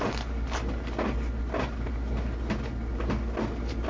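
Trading cards being handled and sorted by hand: a run of about ten soft, irregular clicks and snaps, the sharpest a little past halfway.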